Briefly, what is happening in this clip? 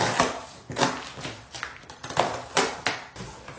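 Box cutter slicing through packing tape on a cardboard box, a string of sharp rips and scrapes as the tape is cut and the cardboard flaps are handled.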